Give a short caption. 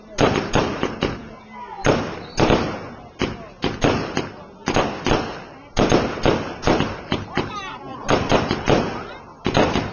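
Aerial fireworks going up and bursting in an irregular string of sharp bangs, often two or three in quick succession, with brief lulls between volleys.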